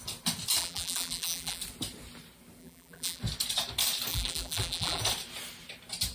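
Rustling and soft irregular bumps of a knit blanket being spread and tucked into a bassinet by hand, close to the microphone.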